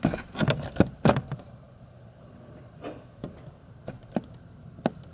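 Handling knocks and clicks from a camera being adjusted and set in place: a cluster of sharp knocks in the first second and a half, then a few separate clicks.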